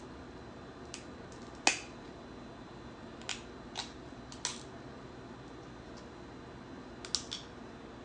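Snow crab leg shells cracking and snapping as they are broken apart by hand: one sharp crack about one and a half seconds in, then several smaller cracks and clicks.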